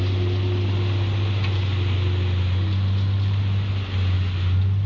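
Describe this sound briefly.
Truck engine running with a steady low drone.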